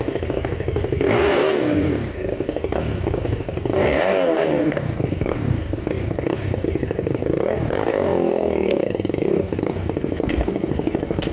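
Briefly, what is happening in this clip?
Dirt bike engine being ridden on a rough trail, its pitch rising and falling repeatedly with the throttle, with scattered clattering knocks from the bike over the bumps.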